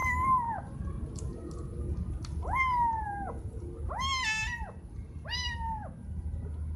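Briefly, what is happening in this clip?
Kitten meowing over and over.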